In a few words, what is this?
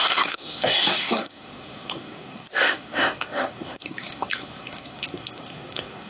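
food container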